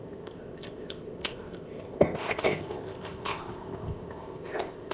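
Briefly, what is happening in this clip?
Scattered light clicks and knocks of things being handled in a kitchen.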